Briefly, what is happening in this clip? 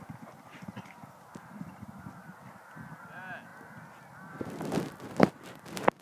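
Birds calling steadily in the background.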